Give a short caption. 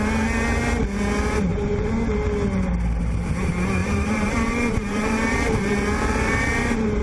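TM 125cc two-stroke kart engine at racing speed, heard onboard: its high buzzing note climbs steadily as the kart accelerates along the straights and drops several times as it slows for the corners.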